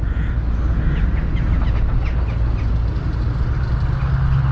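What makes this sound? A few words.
aircraft engine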